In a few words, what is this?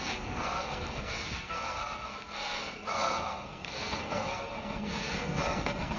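breathing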